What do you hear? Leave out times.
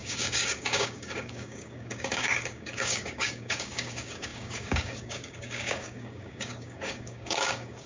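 Scissors snipping through thin cardboard: irregular crisp cuts and rustling as the piece is turned.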